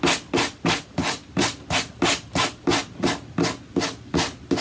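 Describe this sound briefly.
A small hand brush dragged repeatedly through unravelled paracord fibres to brush them out into a fluffy tuft.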